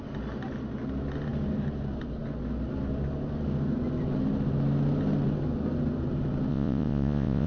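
Rear-mounted engine of a Mercedes-Benz Citaro city bus running while the bus stands still, a low hum that grows steadily louder.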